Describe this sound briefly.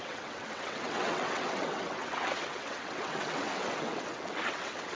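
Sea surf washing in and out.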